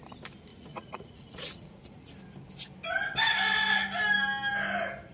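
A rooster crows once: a single loud cock-a-doodle-doo of about two seconds, starting about two and a half seconds in. Before and after it come short sharp ticks, the chickens pecking at the concrete floor.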